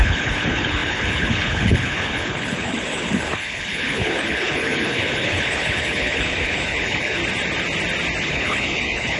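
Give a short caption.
Floodwater of the Manjira River rushing and churning over a causeway, a steady noise of running water mixed with wind on the microphone.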